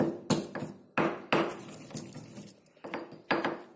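Pestle pounding edible camphor in a small stone mortar: a run of sharp knocks, five in quick succession, then two more about three seconds in.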